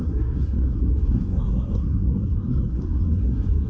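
Steady low rumble of a moving bus, engine and road noise, with faint voices over it.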